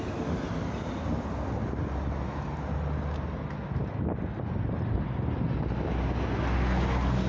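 Road traffic running past on a city street, a steady low rumble with wind buffeting the microphone; a passing vehicle swells louder near the end.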